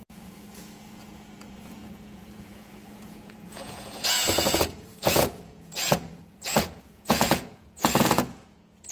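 Power drill driving a wood screw into cured epoxy molding clay filler set in wood, run in about eight short bursts starting about four and a half seconds in. Before the bursts there is only a faint steady low hum.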